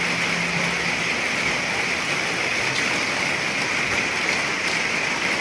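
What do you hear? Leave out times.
Heavy rain drumming steadily on a polycarbonate conservatory roof.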